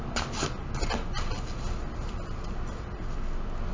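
A deck of oracle cards shuffled by hand: four quick papery swishes in the first second or so, then faint rubbing as the cards slide across the table.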